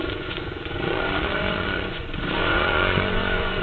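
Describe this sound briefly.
Kawasaki trail bike engine running under load as it climbs a rutted dirt lane, its revs rising and falling with the throttle.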